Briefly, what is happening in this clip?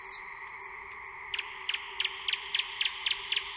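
Nightingale singing one phrase: a few clear whistled notes.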